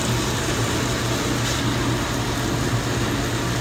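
Steady, gentle sizzle of butter and a little water in a skillet of broccoli and onions cooking on low heat, over a steady low hum.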